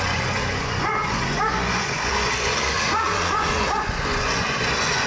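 Small two-stroke moped engine running and revving a little as it is ridden around, with a few short yelps over it.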